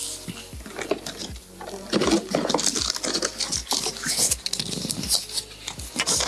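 Bernese mountain dog puppy chewing and tugging at plastic packing strap, the plastic crackling and scraping irregularly.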